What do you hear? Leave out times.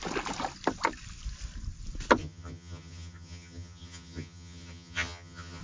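A wet fishing net being hauled by hand over the side of a small wooden outrigger boat, with water lapping and dripping and a dozen or so irregular sharp knocks and clicks against the hull.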